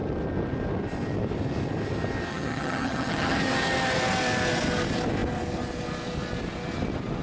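Snowmobile engines running hard as the sleds skim across open water, a steady drone with the hiss of spray thrown from the track.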